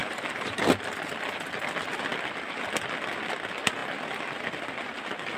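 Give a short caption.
A large plastic water-bottle terrarium handled by hand, giving scattered taps and clicks.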